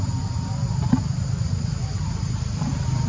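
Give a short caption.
Steady insect chorus, a high continuous buzz that holds without a break, over a steady low rumble, with a few scattered clicks and rustles.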